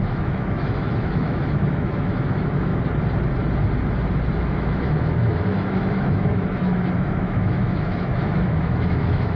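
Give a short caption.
Car engine and road noise heard from inside the moving car's cabin: a steady low rumble whose engine note shifts up and down in pitch as the car speeds up and slows in traffic.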